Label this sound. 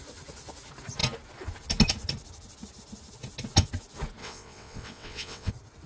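dishes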